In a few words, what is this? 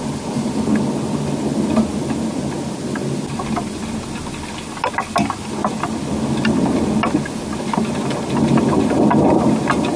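thunder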